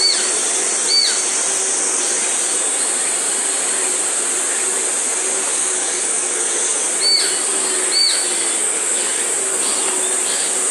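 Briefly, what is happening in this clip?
Chinese sparrowhawk calling.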